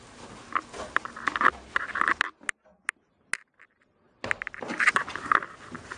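Knocks, clicks and scraping as a fiberglass bathtub is handled and carried through a doorway, with a break of near-silence in the middle.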